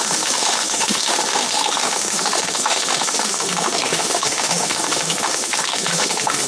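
Water boiling in the pot of a 10-litre copper alembic still: a steady bubbling with many fine crackles.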